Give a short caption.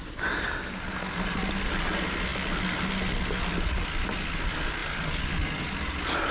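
Hardtail mountain bike being ridden along a dirt trail: tyres rolling on the ground with a low rumble, and small rattles and clicks from the bike over bumps.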